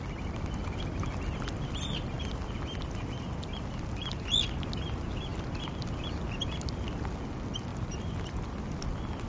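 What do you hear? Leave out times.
Wadden Sea shore ambience.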